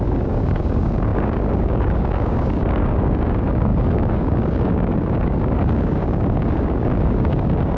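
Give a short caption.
Strong wind buffeting the microphone on a sailboat under way, a loud, steady low rumble with the rush of the sea along the hull beneath it.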